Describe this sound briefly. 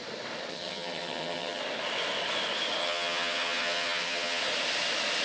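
Ground fireworks fountain spraying sparks with a steady rushing hiss.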